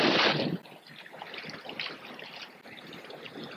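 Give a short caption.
Sea water rushing and washing along the hull of a sailing ship under way, with wind.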